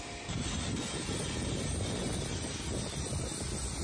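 Pressure washer spraying water onto a motorcycle to rinse off snow foam: a steady loud rush of spray that jumps up in level about half a second in and then holds.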